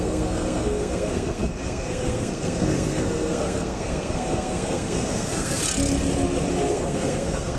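Vespa 125 scooter's single-cylinder engine running steadily while riding on the road, with road noise.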